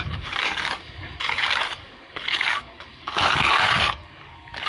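Metal trowel spreading and scraping thick texture paint over a block wall, in repeated rasping strokes about once a second; the loudest stroke comes about three and a half seconds in.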